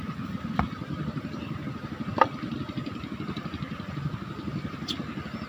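Steady low rumble of a fast-flowing river and wind on the microphone, with two sharp clicks about a half and two and a half seconds in, the second the loudest, and a few faint high chirps later on.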